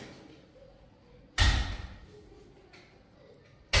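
A palm slapping a taped paper photo flat against a plaster wall, twice, about two and a half seconds apart, each a sharp thud.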